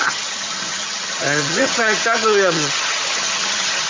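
A voice speaking briefly in the middle, over a steady low hum and the soft, steady hiss of a wok of guinea fowl pieces cooking on the fire.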